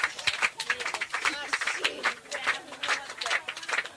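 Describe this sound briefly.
Live audience applauding and cheering.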